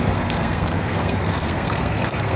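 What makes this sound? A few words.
footsteps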